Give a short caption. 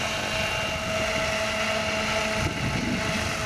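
Radio-controlled model helicopter flying low overhead: the steady drone of its motor and spinning rotor blades.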